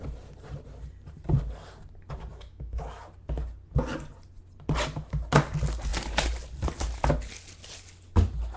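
Trading cards and their cardboard box being handled on a hard tabletop: cards shuffled, slid and set down, with light taps and paper-like rustling that grow busier about halfway through.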